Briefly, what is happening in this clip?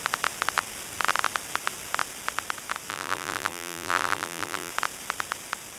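Crackling static hiss with many irregular sharp clicks, like a record's surface noise.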